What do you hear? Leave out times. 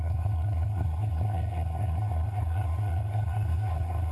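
Twin Mercury 496 Mag big-block V8 inboards on a 2001 Formula 33SS running at low speed with a steady low rumble.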